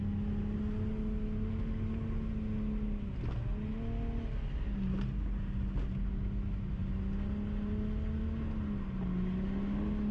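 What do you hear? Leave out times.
Nissan V35 Skyline 350GT's 3.5-litre V6, heard from inside the cabin, revving hard while the car is drifted on a wet skid pan.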